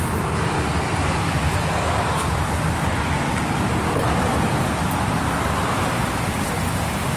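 Steady low rumble of a motor vehicle, with a single sharp knock about four seconds in.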